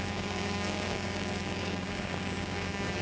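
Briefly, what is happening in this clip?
DJI Phantom 2 quadcopter's motors and propellers buzzing steadily as it flies, picked up by the GoPro mounted on it, with wind rushing over the microphone.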